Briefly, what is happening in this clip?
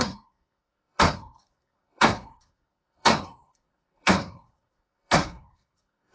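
Heavy sledgehammer striking a brake rotor seized to the hub.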